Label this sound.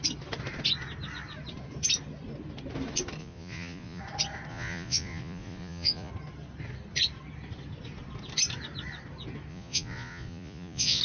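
lovebird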